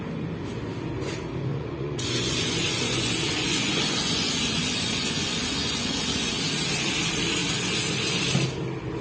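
Bathroom sink tap running: a stream of water from a chrome single-lever basin mixer splashing into the ceramic washbasin's drain, a steady hiss that starts suddenly about two seconds in and is shut off suddenly near the end.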